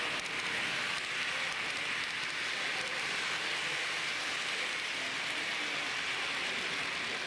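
Model freight train rolling past close by: a steady hiss of wagon wheels running on the track.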